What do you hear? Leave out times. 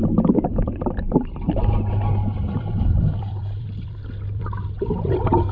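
Water heard from under the surface of a swim spa: muffled splashing and bubbling as a child swims underwater, with many small knocks, over a steady low hum.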